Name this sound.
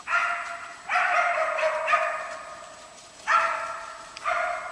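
dog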